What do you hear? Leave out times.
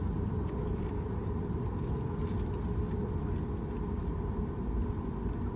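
Cabin sound of a Boeing 737 MAX 8 on the ground, its CFM LEAP-1B engines running at low taxi power: a steady hum with a couple of engine tones over a low rumble.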